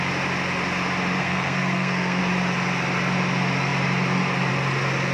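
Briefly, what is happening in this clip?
A steady low mechanical hum under a constant even hiss, like a motor or fan running.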